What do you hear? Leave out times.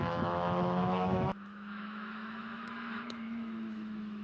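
Citroën C2 VTS rally car's four-cylinder engine under hard acceleration, its note climbing through each gear and dropping sharply at the upshifts.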